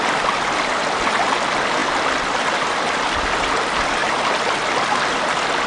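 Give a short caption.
Small mountain brook running over rocks and stones in little cascades: a steady, unbroken rush of flowing water.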